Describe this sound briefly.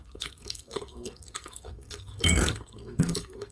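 Close-up chewing of a mouthful of spicy webfoot octopus bibimbap with rice and bean sprouts, in irregular wet, crunchy bursts.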